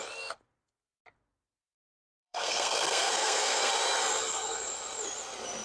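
IMOUMLIVE 6-inch mini electric chainsaw (battery-powered, brushless motor) cutting through a log: a high motor whine over the chain ripping through wood. The first cut fades out about half a second in; after a silent gap a second cut starts loud about two and a half seconds in and tapers off.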